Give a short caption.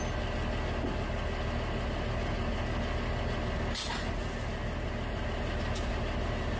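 Steady mechanical hum of locomotives running at a station as an ED90 rack electric locomotive creeps up to couple onto the train.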